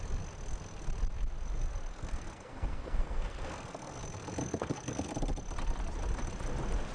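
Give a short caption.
Wind buffeting the microphone with water rushing along the hull of a sailboat running downwind in about 20 knots.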